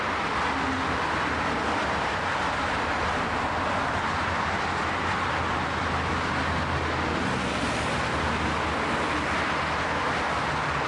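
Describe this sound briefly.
Steady noise of fast highway traffic: the tyres and engines of cars and trucks passing on a multi-lane road.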